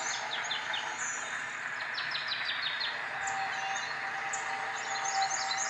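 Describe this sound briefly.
Diesel locomotive sound for a model Plymouth switcher.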